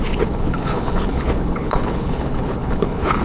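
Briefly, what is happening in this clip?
A person chewing and biting bread close to a clip-on microphone, with many small scattered mouth clicks and smacks.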